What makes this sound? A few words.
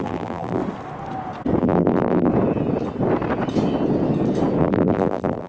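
wind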